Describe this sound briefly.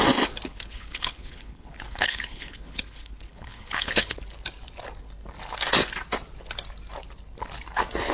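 Close-miked slurping of long, thin noodles out of a bowl of broth.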